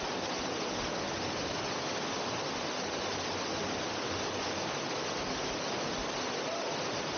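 Waterfall pouring into a pool, a steady, even rushing of falling water heard from inside a rock cavern.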